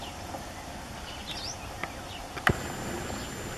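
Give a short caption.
Small birds calling in the background, repeated short, high, upward-sweeping chirps in loose clusters, over gusts of wind rumbling on the microphone and a faint steady hum.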